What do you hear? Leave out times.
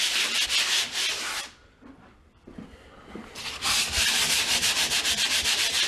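Hand sanding of hardened Sheetrock 90 setting compound over drywall patches, a rapid scratchy rasp of quick back-and-forth strokes, knocking down the rough edges.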